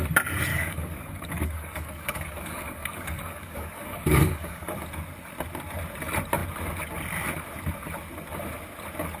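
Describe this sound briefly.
Water rushing and splashing along a Thistle sailing dinghy's hull as it sails, with wind on the microphone and scattered knocks from the boat.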